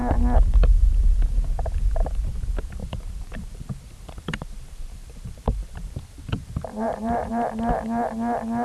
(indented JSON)
{
  "title": "Mar Lodge Estate, Braemar, UK - hiding",
  "date": "2022-06-09 16:34:00",
  "latitude": "56.99",
  "longitude": "-3.55",
  "altitude": "385",
  "timezone": "Europe/London"
}